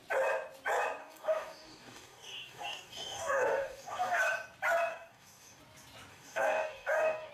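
Belgian Malinois puppies play-barking as they jump at and tug a rag: about nine short, high barks in quick groups of two or three.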